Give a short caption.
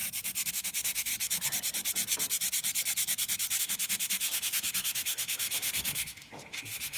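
Coarse 80-grit sandpaper rubbed by hand on a vinyl (PVC) patio door sill in rapid back-and-forth strokes, flattening out a deep scratch.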